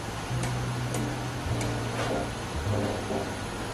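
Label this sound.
computer clicks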